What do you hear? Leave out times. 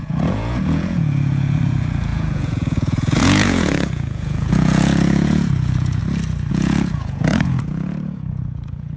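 Dirt bike engine running and revving up and down over and over as it rides a sand track, with several louder swells of revs.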